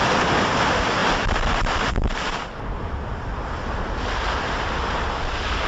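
Strong storm wind buffeting the microphone over heavy, stormy ocean surf, a loud, steady rush with deep rumble that swells briefly about two seconds in.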